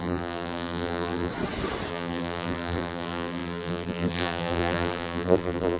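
Steady wind buffeting the microphone, with the rush of small waves breaking on a sandy shore behind it.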